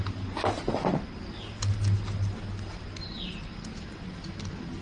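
Thin clear plastic petals crinkling as they are pinched and pressed together by hand, with two short sharp crackles about half a second in and a few faint ticks after, over a faint low hum.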